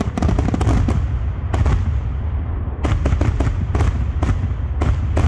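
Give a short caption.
Loud fireworks finale: aerial shells bursting in rapid, near-continuous succession, with many booms and crackles overlapping over a constant low rumble.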